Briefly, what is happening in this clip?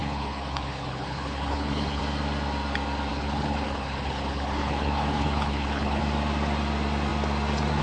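Land Rover Discovery V8 engine revving up and down in short blips as the truck crawls over rocks.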